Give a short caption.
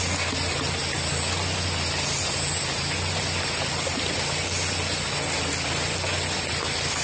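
Night insect chorus: a steady, high-pitched, finely pulsing trill of crickets over a low background hum, with a few faint ticks.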